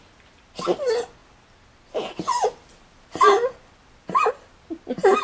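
A pet gives five short, high-pitched cries, each rising and then falling in pitch, spaced about a second apart.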